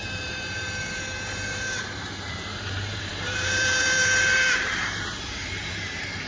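Sound-equipped model 'Crocodile' electric locomotive sounding its horn twice through its speaker: a blast of about two seconds, then a louder one of just over a second about three seconds in, as it passes. A steady low running hum from the model train lies underneath.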